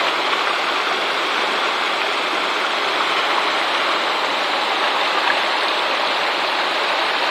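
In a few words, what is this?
river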